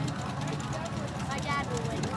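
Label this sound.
motorcycle engine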